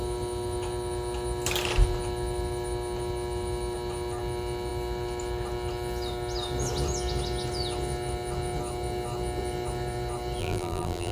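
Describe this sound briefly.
Proctor Silex blender's small electric motor running at a steady pitch with a constant whining hum, being run on continuously to burn it out.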